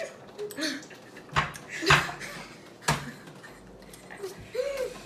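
A boy coughing and blowing out sharply three times, with small vocal noises and a short hum near the end, after a mouthful of dry ground cinnamon.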